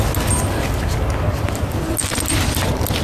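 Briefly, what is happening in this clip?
Chili pepper plant leaves rustling and rubbing against the phone.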